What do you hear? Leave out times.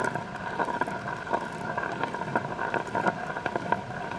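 Hand-turned stone quern grinding dried beans.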